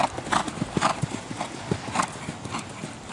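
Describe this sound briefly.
Grey horse cantering on a sand arena, its hoofbeats thudding in a repeated rhythm on the soft footing.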